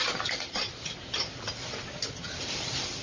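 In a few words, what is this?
chip crunching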